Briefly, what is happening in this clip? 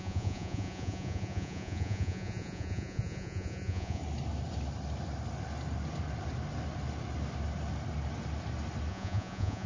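Swaraj combine harvester's engine and threshing machinery running steadily under load as it cuts and threshes standing paddy.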